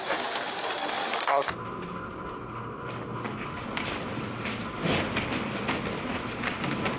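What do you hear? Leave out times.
Domestic pigeons fluttering and flapping their wings at close range, a dense run of quick wing claps and rustles, with some pigeon cooing.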